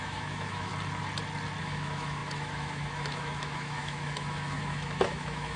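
KitchenAid Artisan stand mixer running at low speed, a steady motor hum as its flat beater works a thick meatloaf mix in the steel bowl. A single sharp knock comes about four and a half seconds in.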